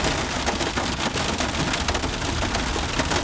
Sound effects > Natural elements and explosions
Raining on a car, but you are inside! the car is a Peugeot 407 recorded with a pair of clippy em172 recorded on zoom F3 France, dec 2025